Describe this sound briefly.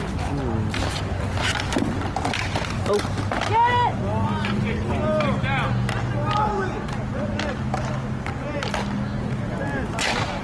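Inline roller hockey play: skate wheels rolling on the rink surface, with repeated sharp clacks and knocks of sticks, puck and boards scattered throughout.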